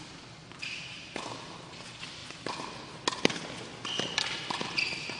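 Tennis rally on an indoor hard court: a serve followed by sharp racket-on-ball hits and ball bounces, the loudest about halfway through. Players' shoes squeak briefly on the court surface several times.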